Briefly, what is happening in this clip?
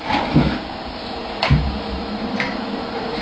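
Stainless steel dog food bowls clinking and knocking as they are set down on a wooden floor, in irregular scattered clatters.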